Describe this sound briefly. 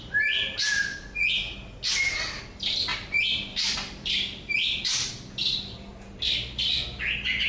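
Caged long-tailed shrike (cendet) singing: a continuous run of quick, sharp chirps and short chattering phrases with barely a pause.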